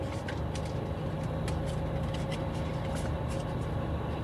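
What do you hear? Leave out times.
Tarot cards being shuffled and handled, a scatter of soft flicks and taps now and then, over a steady low hum inside the car.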